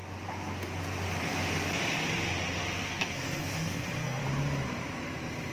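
Steady background rumble with a hiss over it, swelling slightly in the middle.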